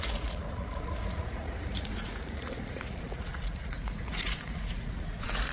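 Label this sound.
cat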